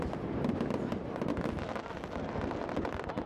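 Fireworks display in full barrage: a dense, unbroken run of sharp cracks and bangs, several a second.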